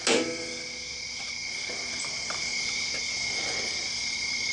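Metal parts handled while a spacer and bolt are fitted into a motorcycle foot-peg bracket. There is a sharp metallic clink with a brief ring just after the start, then quiet handling and a light click near the end. A steady high-pitched background whine runs throughout.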